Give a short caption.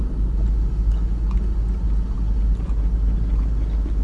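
Steady low hum of room tone.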